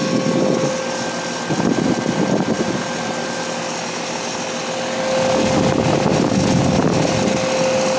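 2009 York Latitude heat pump outdoor unit running in heat mode, its fan and compressor giving a steady hum. Irregular gusts of the fan's discharge air rush over the microphone and get louder toward the end.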